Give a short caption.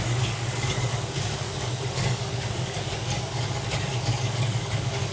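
Ford Mustang notchback's 5.0 V8 idling steadily, a low, slightly uneven engine note.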